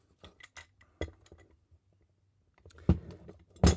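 A small bench vice being worked on a hard plastic air-pump case clamped in its jaws: scattered light clicks and ticks, a pause, then two sharp knocks near the end as the pump comes out of the vice. The glued case is not cracking under the squeeze.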